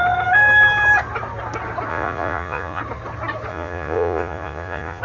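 A rooster crowing: its held, stepped call ends about half a second in. After it come quieter clucking and scattered calls from the chicken flock.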